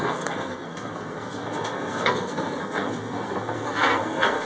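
Cable-hauled inclined tram car running along its track: a steady mechanical rumble, with a few short rattles about two seconds in and again near four seconds.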